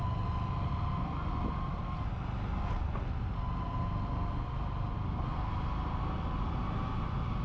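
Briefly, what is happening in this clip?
The engine of a road vehicle running steadily while driving, with a continuous low rumble.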